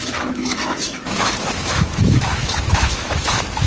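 Footsteps crunching through a thin layer of fresh snow on a pavement, with a brief louder low sound about two seconds in.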